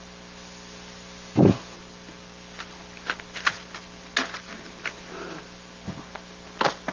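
Handling noise at a pulpit microphone as papers and a Bible are gathered up: a thump about one and a half seconds in, then scattered small clicks and a rustle near the end, over a steady electrical hum.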